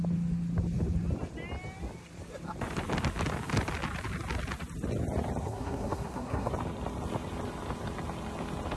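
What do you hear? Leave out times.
Boat engine running under way, with water rushing past the hull and wind on the microphone.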